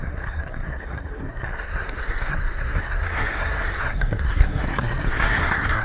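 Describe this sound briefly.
Wind rushing over the microphone of a camera mounted on a hang glider in flight.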